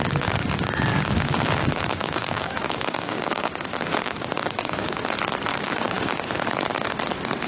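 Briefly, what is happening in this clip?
A steady hiss of rain while an Indian Railways WAP-4 electric locomotive approaches.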